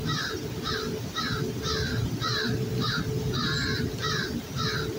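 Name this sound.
blue jay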